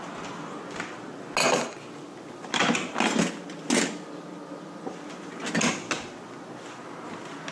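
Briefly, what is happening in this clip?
Several sharp knocks and clunks.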